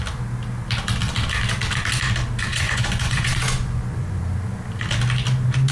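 Typing on a computer keyboard: a quick run of keystrokes lasting a few seconds, then a shorter burst near the end.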